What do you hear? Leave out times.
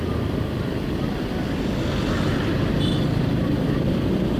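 Ride on a motorcycle through town traffic, heard from the bike.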